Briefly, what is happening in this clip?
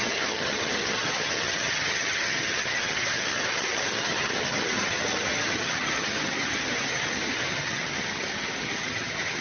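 Water from a garden water feature splashing and rushing as a steady hiss.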